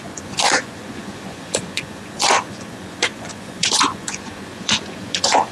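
Tarot cards being dealt from the deck and laid onto a cloth-covered table: about a dozen soft, short flicks and taps at an uneven pace as each card slides off the deck and is set down.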